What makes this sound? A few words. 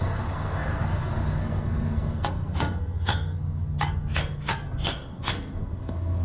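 hammer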